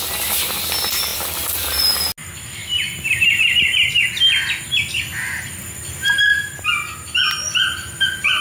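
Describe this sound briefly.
Birds calling.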